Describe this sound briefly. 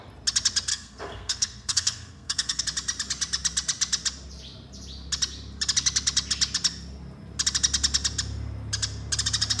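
Eurasian tree sparrow singing its fast rolling 'fighting' chatter.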